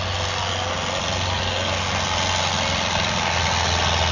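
Modified Preet 6049 tractor's diesel engine running hard under heavy load as it drags a disc harrow, a steady deep drone that grows a little louder over the few seconds.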